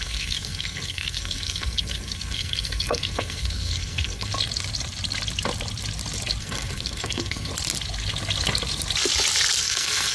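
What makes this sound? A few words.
frying fish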